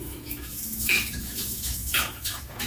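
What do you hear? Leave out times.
Eating crispy fried chicken: irregular crunches, smacks and tearing as the meat is bitten and pulled off the bone by hand.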